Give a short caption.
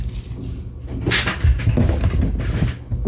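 Plastic wrapping and moulded plastic packaging crinkling and rustling in irregular bursts, with a few sharp knocks, over a steady low hum.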